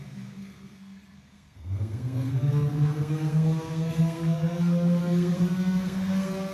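Electric sander running against a steel shipping-container wall to take off sticker residue: its motor winds down and goes nearly quiet, then starts up again about one and a half seconds in, rising in pitch to a steady whine that holds to the end.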